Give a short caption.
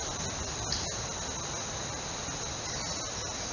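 Steady, high-pitched insect chorus of tropical forest insects, with a thin steady whine higher up and a low background rumble underneath.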